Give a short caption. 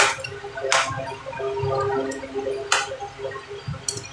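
Irregular sharp clicks, snaps and taps of plastic and metal as an Asus X540U laptop's keyboard top case is handled and pried apart with a metal pry tool.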